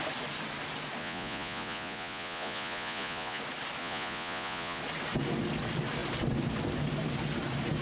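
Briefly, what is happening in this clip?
Heavy rain falling steadily.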